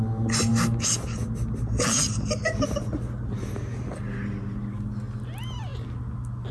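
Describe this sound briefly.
Young British shorthair kittens mewing.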